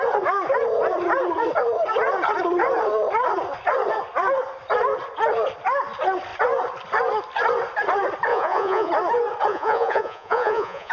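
A pack of bear hounds baying and barking at the foot of a tree, many voices overlapping continuously: the hounds' tree bark, the sign that the black bear is treed.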